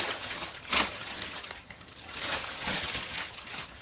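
Crinkling of the packaging around skeins of yarn as it is handled: irregular bursts of crackle, with a sharp crackle about a second in.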